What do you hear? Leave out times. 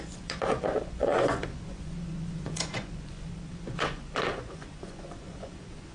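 Paintbrushes being set down one by one on a hard surface.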